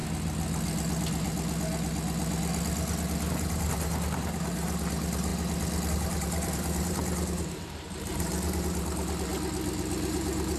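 Engine of a Jeep-style rock crawler running steadily at low speed as it crawls up a rock ledge under load, easing off briefly about seven and a half seconds in and then pulling again.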